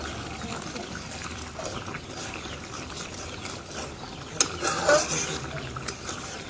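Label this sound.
rooster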